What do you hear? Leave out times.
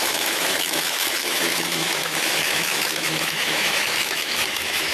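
HO-scale model freight train running on its track: a steady rattling whir of small wheels and running gear, with many fine clicks.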